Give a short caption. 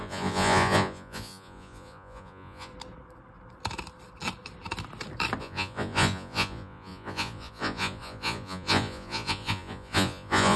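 Aviation tin snips cutting the gold edge-connector fingers off RAM memory sticks: runs of sharp clicks and snaps as the blades bite through the circuit board, in bursts with short pauses between.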